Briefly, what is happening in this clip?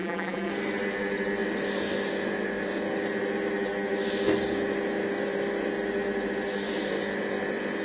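Cecotec Mambo 8590 kitchen robot running steadily while it cooks at 100 degrees, its motor and heater giving a constant hum.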